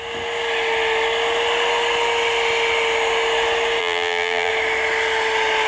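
Electric drill spinning a gray sanding disc against a wet plastic headlight lens, sanding off oxidation: a steady motor whine over the hiss of sanding, starting just after the beginning.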